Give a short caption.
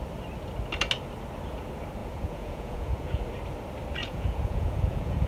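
Manual caulk gun clicking a handful of times as its trigger is squeezed to push painter's caulk into trim joints, over a low steady rumble.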